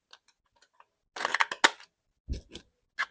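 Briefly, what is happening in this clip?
Hands unboxing a toy RC car.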